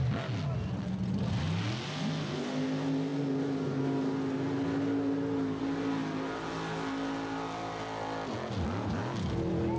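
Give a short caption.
Mega mud truck engines revving hard as the trucks race through the mud.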